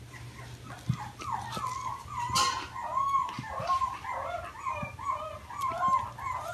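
Chihuahua puppy whimpering: a run of short, high whines, two or three a second, starting about a second in and going on without a break.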